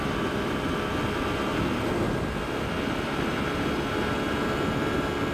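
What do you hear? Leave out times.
Motorcycle engine running steadily at road speed, its pitch drifting gently up and down with the throttle, with wind rushing over the microphone.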